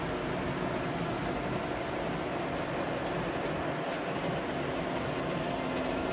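Steady running noise of industrial machinery: an even mechanical hum with a few faint steady tones through it.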